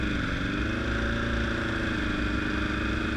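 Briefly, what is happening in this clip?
Honda CBR1000RR sportbike's inline-four engine under way, heard on the move with a strong wind rush.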